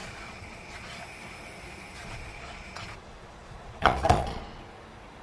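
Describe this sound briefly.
Silicone spatula stirring flour and chopped almonds dry-toasting in a nonstick frying pan, with soft scraping.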